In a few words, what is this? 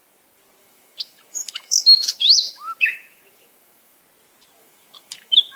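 bird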